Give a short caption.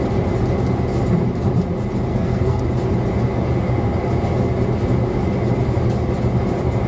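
ČD class 854 diesel railcar running steadily along the line, heard from its driver's cab: the engine's even drone mixed with the rumble of wheels on rail, with a thin steady high whine over it.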